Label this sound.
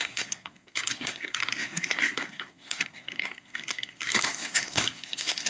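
scratching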